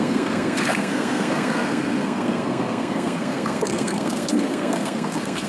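Water sloshing and trickling as a hand scoop net is swept through shallow water and lifted out, water draining through the mesh, with a few brief splashes.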